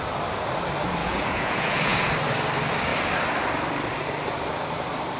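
Steady rushing outdoor noise that swells briefly about two seconds in, with a short faint high tone near the start.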